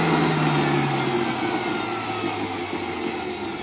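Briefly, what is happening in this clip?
Paul Mixi 2000's electric motor winding down after being switched off.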